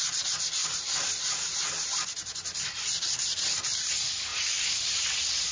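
220-grit sandpaper rubbed by hand over a painted wooden box top, lightly distressing the paint. Quick back-and-forth strokes, about five a second at first, blending into a steadier scratching in the second half.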